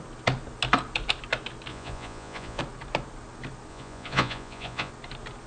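Typing on a computer keyboard: irregular runs of key clicks with short pauses, starting about half a second in and stopping shortly before the end.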